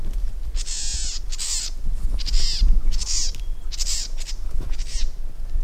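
A bird giving a string of six short, harsh, caw-like calls, roughly one every 0.8 seconds, over a low rumble.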